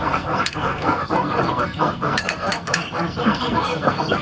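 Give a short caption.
Wet squelching and clicking of marinated pork pieces being kneaded by hand in a plastic bowl.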